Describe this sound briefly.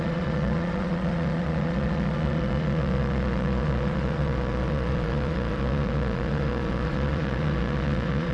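Tandem paramotor trike's engine and caged propeller running at a steady cruise in flight: a constant, even drone that holds one pitch.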